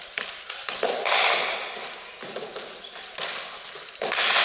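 Cricket ball impacts in an echoing indoor sports hall: three sharp cracks, each ringing out in the hall, the loudest near the end, with lighter taps and steps between.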